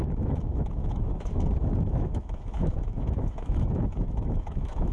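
Hooves of a Standardbred pacer striking the dirt track in a steady rhythm at speed, heard from the sulky seat right behind the horse.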